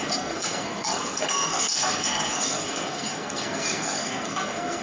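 Scattered light clinks of cutlery, glassware and crockery in a dining room, busiest between about one and two and a half seconds in, with the sharpest clink just before two seconds.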